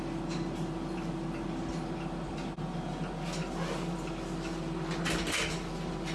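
Steady low hum of indoor room background, with faint scattered clicks and one sharper knock about five and a half seconds in.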